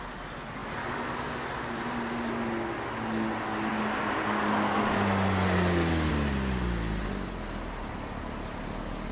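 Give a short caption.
Street traffic with cars driving past.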